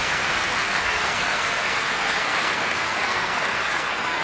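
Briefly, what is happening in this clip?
Tennis rally on an indoor hard court.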